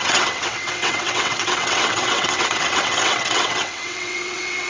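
Sunbeam electric hand mixer running, its beaters whipping egg whites in a glass bowl with a steady motor hum and a busy rattle. About four seconds in the rattle eases, leaving the motor's steady hum.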